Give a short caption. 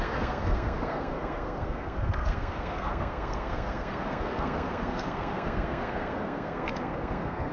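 Sea water sloshing and lapping right at a camera held at the surface, with small splashes ticking and wind rumbling on the microphone.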